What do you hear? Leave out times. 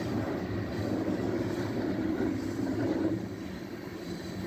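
Loaded coal cars of a Union Pacific freight train rolling past, their steel wheels on the rails making a steady rumble with scattered clicks and some wheel squeal.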